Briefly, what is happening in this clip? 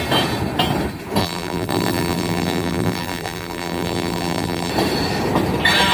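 Freight train of tank cars and covered hopper cars rolling past: a steady rumble of steel wheels on rail with scattered clicks over the joints.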